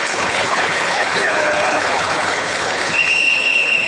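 Spectators clapping and calling out at a karate kumite match as the referee halts the fighters. Near the end a steady high tone sounds for about a second.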